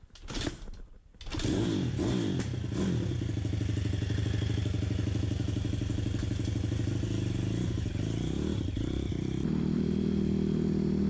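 Pit bike's 140 cc engine starting after a few clunks, then running with a brief blip of throttle and pulling away near the end. The mixture is still lean.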